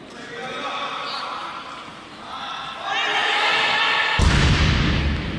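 A loaded competition barbell with bumper plates dropped onto the lifting platform: one heavy crash about four seconds in, the loudest sound, dying away over about a second. Shouting voices rise just before it.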